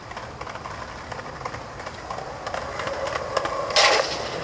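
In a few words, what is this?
skateboard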